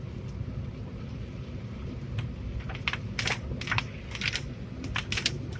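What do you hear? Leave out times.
Inside a car's cabin driving on a wet road in heavy rain: a steady low road and engine rumble.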